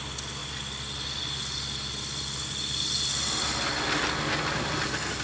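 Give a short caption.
Farm tractor's diesel engine running steadily as it pulls a tillage implement across dry ground.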